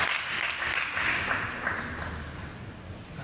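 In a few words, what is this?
applause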